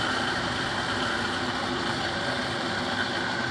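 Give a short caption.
Handheld corded electric vibrating massager running steadily, its motor humming as it is pressed against and moved over a face.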